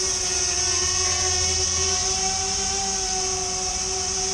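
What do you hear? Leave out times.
Brushless electric motors and propellers of a Fimi Manta tiltrotor drone running in hover as it comes down to land: a steady whine at a nearly constant pitch, with wind rumble on the microphone.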